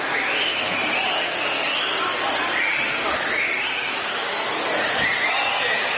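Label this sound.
RC car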